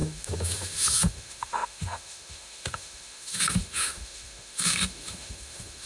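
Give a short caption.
Kitchen knife cutting on a wooden chopping board: scoring a whole scaled fish and slicing a red onion, with scattered knocks and scrapes of the blade.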